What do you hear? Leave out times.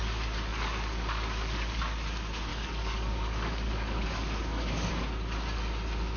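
Hitachi ZX210-6HSD demolition excavator's diesel engine running steadily under load as its demolition tool crunches into brick and concrete, with rubble clattering down now and then.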